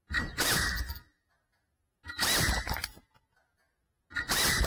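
Small FPV drone's motors and propellers in three loud bursts, each about a second long and about two seconds apart, with a high whine through the propeller noise and silence between the bursts.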